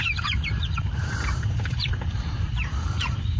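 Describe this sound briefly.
A flock of young Cornish cross meat chickens peeping, with many short, scattered high cheeps over a low steady background rumble.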